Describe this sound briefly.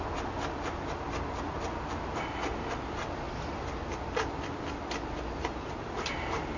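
A slicker brush raking through an Angora rabbit's wool in quick, short strokes.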